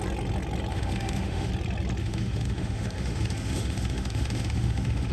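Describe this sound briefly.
Corvette V8 engine idling, a steady low exhaust note with no revving.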